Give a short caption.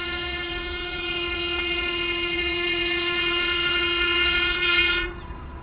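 WAP-7 electric locomotive's air horn sounding as the Rajdhani Express approaches.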